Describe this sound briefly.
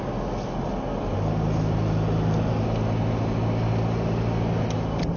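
Road and engine noise inside a moving car: a steady rush of tyre and road noise.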